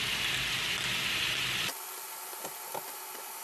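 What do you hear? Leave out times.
Meat and kimchi sizzling in a frying pan, with a few light clicks.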